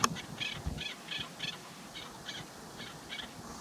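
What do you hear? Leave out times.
Chukar partridges calling.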